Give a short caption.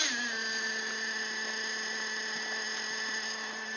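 Radio-controlled monster truck's motor revving up and down in repeated bursts, its pitch sweeping up and falling back.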